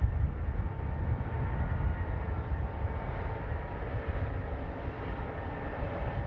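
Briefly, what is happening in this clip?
Boeing 777-300 airliner on final approach with gear down, its twin turbofan engines running as a steady low rumble with a faint thin whine over it.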